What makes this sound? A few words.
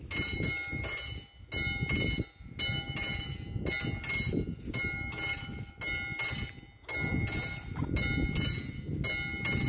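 crossing bell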